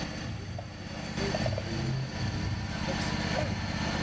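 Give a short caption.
Small engine of a John Deere riding lawn tractor running steadily at low speed while it pulls a parade float past.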